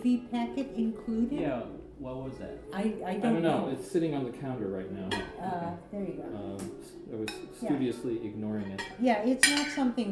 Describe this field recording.
walking around at dinner in oak park